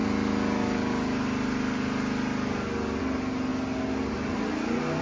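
Chevrolet 5.3-litre LS V8, carbureted on a dual-plane intake and running on E85, running loud under load on an engine dyno for a baseline power pull. Its pitch holds fairly steady, dips slightly about two and a half seconds in and steps up near the end.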